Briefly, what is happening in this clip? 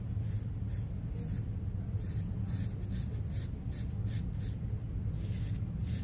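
Art of Shaving straight razor scraping through lather and beard stubble in short strokes, a quick run of crisp, faint scratches, over a low steady hum.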